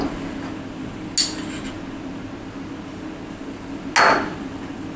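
A metal spoon and small ceramic spice bowls clinking twice: a light clink about one and a half seconds in, and a louder knock with a short ring about four seconds in, near silence between.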